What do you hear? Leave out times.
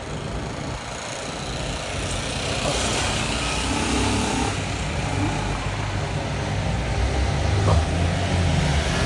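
Street traffic.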